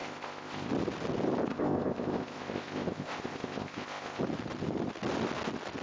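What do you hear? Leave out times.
Wind buffeting and crackling on the microphone, in uneven gusts, over the low rumble of an approaching double-deck electric regional train.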